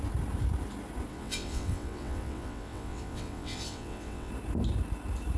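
Eating sounds from a meal taken by hand off stainless steel plates: fingers mixing rice and curry against the steel, with a few light clinks and one sharper knock about four and a half seconds in.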